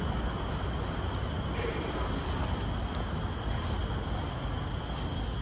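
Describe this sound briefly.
Insects chirring steadily in a high, unbroken drone, over a low, even outdoor rumble.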